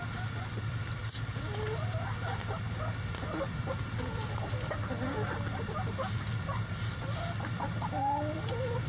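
Backyard chickens clucking with short, scattered calls as they forage, with a louder cluster of clucks about seven and a half seconds in. A single sharp click comes about a second in, over a steady low hum.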